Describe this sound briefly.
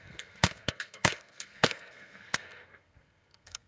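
IMI Micro Uzi with a .22 LR conversion bolt firing Federal 36-grain bulk-pack rounds.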